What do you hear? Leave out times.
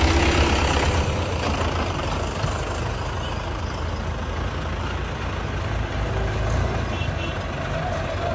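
Mahindra tractor diesel engine running.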